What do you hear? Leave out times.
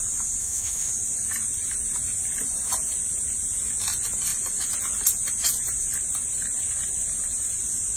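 Hands lathering and splashing a baby monkey in a water-filled sink: faint scattered splashes and clicks over a steady hiss and low rumble.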